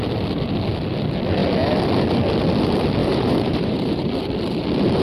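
Wind buffeting the microphone: a steady, loud, low rushing noise with no clear engine tone.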